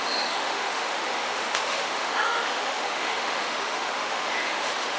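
Steady rush of a shallow river flowing over stones, with a few faint short bird chirps and one brief click about two seconds in.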